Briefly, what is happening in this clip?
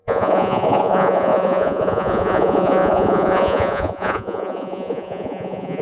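Skateboard wheels rolling on an asphalt road, a steady rumbling hiss.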